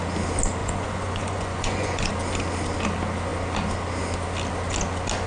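A few faint, scattered metal clicks and ticks, the sharpest one near the end, as a 20K pressure gauge is turned by hand and threaded down into its gland nut fitting on a high-pressure pump manifold.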